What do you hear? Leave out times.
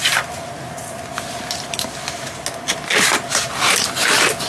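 Paper and cardboard packaging rustling and crinkling as a gift box is opened by hand.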